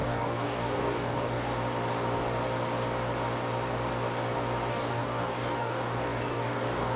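Steady electrical hum and hiss, with faint soft swishes of a silicone spatula stirring thick liquid soap in a glass beaker.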